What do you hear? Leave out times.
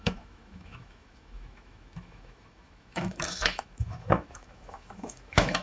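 Small clicks and scrapes of a screwdriver working a wire into the screw terminals of a plastic-cased relay board.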